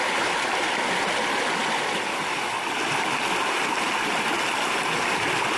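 A river flowing over rocks: a steady rush of water.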